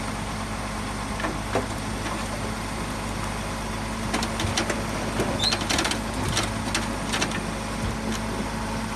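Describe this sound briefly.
Heavy diesel engine of earthmoving machinery running at a steady speed.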